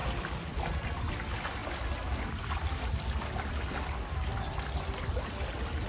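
Seawater lapping and trickling against the rocks of a stone sea wall, with a low steady rumble underneath.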